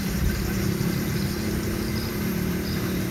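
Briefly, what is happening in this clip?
Steady low hum of vehicle engines from nearby road traffic.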